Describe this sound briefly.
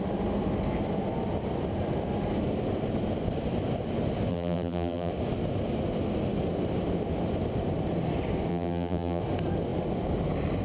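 Onboard sound of a race car's engine running hard at racing speed, a loud, steady sound whose pitch wavers slightly up and down, mixed with road and wind noise.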